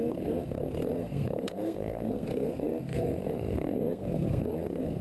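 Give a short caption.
Enduro dirt bike engine heard on board, revving and pulling hard with the throttle worked up and down on rough ground, with scraping and clattering of the ride.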